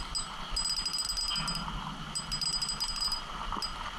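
Spinning reel clicking rapidly with a light metallic ring, in spurts of about a second with short pauses, as a small channel catfish is reeled in.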